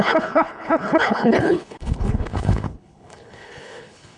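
A man's voice in a quick run of short pitched bursts for about two seconds, followed by a brief scraping rustle of handling noise.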